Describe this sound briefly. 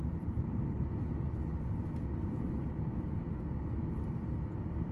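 Steady low rumble inside a jet airliner's cabin as it taxis, the engines running at low power, with a faint steady whine above the rumble.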